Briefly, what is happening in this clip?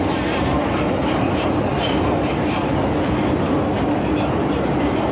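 MTR M-Train heard from on board, running steadily between stations: an even rumble of wheels on rail with a steady hum and faint clicks of the wheels over the track.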